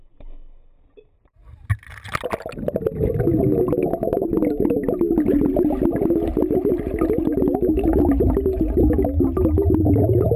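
Underwater sound through a GoPro in its waterproof housing: loud, muffled churning and bubbling of water stirred by swimmers, full of small clicks, with a thin high whine on top. It starts about one and a half seconds in as the camera goes under and stops abruptly near the end.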